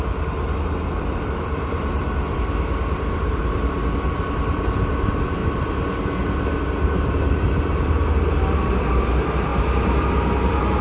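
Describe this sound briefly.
Class 66 diesel-electric freight locomotive, with its two-stroke V12 diesel engine, working hard as it hauls a heavy freight train. A deep engine drone.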